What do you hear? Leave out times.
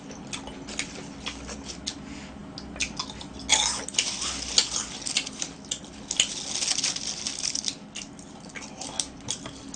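Close-miked eating of crisp snack crackers, Homerun Ball choux cookie balls and Kkobuk layered corn chips: crunching, chewing and the small clicks of pieces being picked up and set down on a wooden board.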